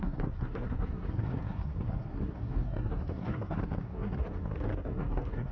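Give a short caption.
Loud wind buffeting on a GoPro Hero 7's microphone from riding a bicycle at speed.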